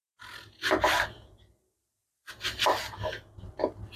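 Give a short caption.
A kitchen knife cuts through a peeled apple and strikes the wooden cutting board.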